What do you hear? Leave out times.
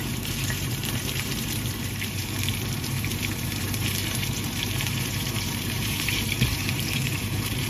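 Karaage-coated chicken drumettes frying in shallow oil in a frying pan: a steady sizzle with fine crackling.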